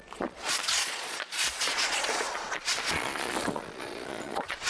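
A blank skateboard deck without grip tape being flipped and landed on a trampoline mat: irregular thumps and clacks of the deck and sneakers hitting the bouncing mat, several close together.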